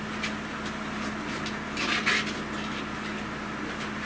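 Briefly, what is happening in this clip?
Chopsticks working noodles from a cooking pot into a stainless sierra cup: soft scraping and light clicks on the metal over a faint steady hum.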